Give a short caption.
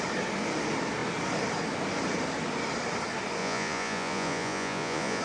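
Greater Anglia Class 720 electric multiple unit passing the platform.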